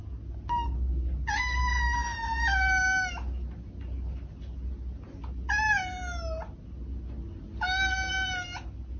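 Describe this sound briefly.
Domestic cat meowing repeatedly.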